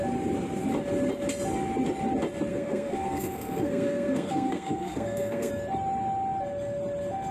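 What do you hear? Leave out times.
Passenger coaches of a local economy train rolling past at close range, the wheels rumbling and clattering over the rail joints. Over this.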